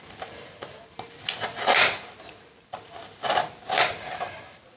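Kitchen knife cutting a frozen strawberry on a plastic cutting board: a few sharp knocks of the blade striking the board, the loudest about two seconds in and another about four seconds in, with fainter taps between.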